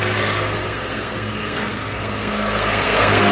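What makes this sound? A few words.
engine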